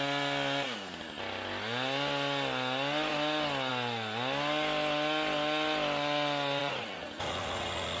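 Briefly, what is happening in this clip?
Gas chainsaw running at high revs, cutting through a weathered timber beam to take off its rotten end. The engine pitch sags each time the chain bites into the wood and climbs back as it frees up, several times over.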